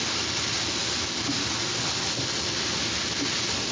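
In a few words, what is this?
frying pan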